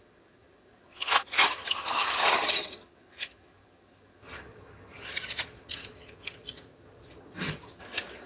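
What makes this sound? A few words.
pie weights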